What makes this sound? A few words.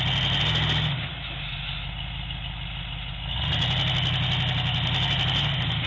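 engine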